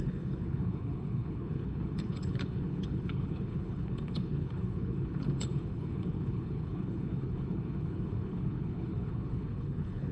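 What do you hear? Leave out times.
A steady low rumble of shop background noise, with scattered light metallic clicks and taps as rocker-assembly parts are handled and set into place on the engine's cylinder head.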